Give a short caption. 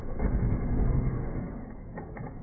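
Trials motorcycle engine blipped in short revs that rise and fall in pitch, as the bike is hopped up rocks.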